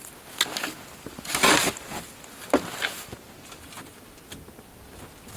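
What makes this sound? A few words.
snow shovel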